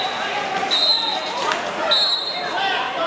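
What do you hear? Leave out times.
Roller derby referee whistles.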